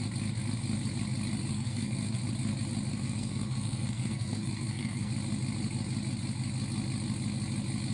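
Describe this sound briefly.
A 2004 Chevy Tahoe's 5.3-litre V8, fitted with a Texas Speed & Performance stage 2 truck cam (212/218 duration, .600 lift, 112 LSA), idling steadily while it warms up after a cold start.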